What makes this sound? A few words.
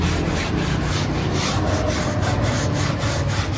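scrubbing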